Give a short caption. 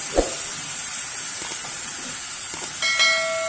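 Potatoes and peas frying in oil in a kadai with a steady sizzle, stirred with a metal ladle that scrapes and knocks against the pan.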